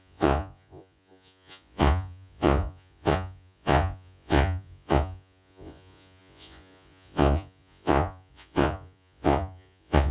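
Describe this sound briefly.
Bedding being shaken out and beaten by hand to knock the dust from it.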